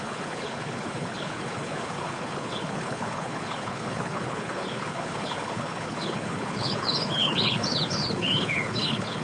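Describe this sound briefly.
Mountain stream running over rocks, a steady rush of water.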